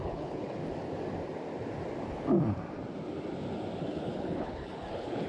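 Mountain trout creek rushing over rapids and boulders, a steady rush of water. About two and a half seconds in, a short sound falling in pitch rises briefly above it.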